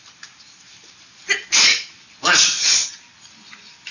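A person sneezing twice in quick succession: a sharp sneeze about one and a half seconds in, then a second, longer one just after it.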